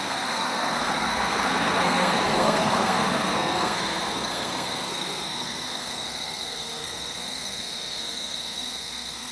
南迴公路453.4K, Daren Township - sound of cicadas
Mountain road, traffic sound, sound of cicadas, wind
Zoom H2N MS+ XY
Taitung County, Taiwan, 24 April 2018, 09:00